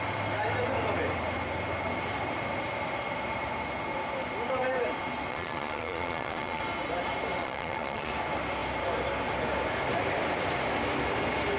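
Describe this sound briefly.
Aquarium aeration running: a steady rushing noise with a thin high whine, and faint voices now and then.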